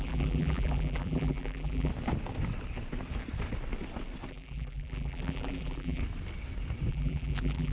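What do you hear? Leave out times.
Wind buffeting the microphone of a rider-mounted action camera on a fast mountain-bike descent, over the steady rumble of tyres on a dirt forest trail, with frequent clicks and rattles from the bike jolting over bumps.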